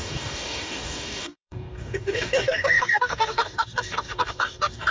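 A person laughing in quick repeated bursts, about five a second, starting about two seconds in after a brief cut-out, over a faint steady hum.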